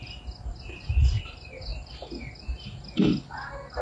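Insects chirping outdoors in a steady high pulse, about four beats a second, with faint bird chirps over it. A short, louder sound breaks in about three seconds in.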